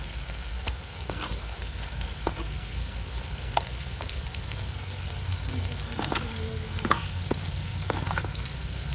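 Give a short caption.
Food frying in hot oil in a pan over a gas burner, sizzling steadily, with scattered clicks and scrapes of a utensil stirring it.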